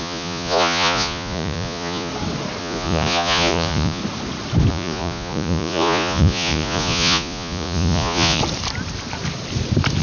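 Footsteps and brushing through dry brush and undergrowth: about five irregular bursts of rustling and crunching, with low thumps, over wind noise on the microphone.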